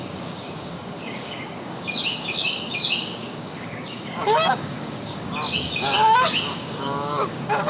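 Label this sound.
goose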